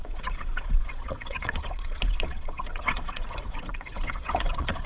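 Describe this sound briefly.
Kayak paddling: a double-bladed paddle dipping and splashing on alternate sides of a Vibe Yellowfin 100 sit-on-top kayak, water lapping and dripping against the plastic hull in irregular small splashes over a steady low rumble.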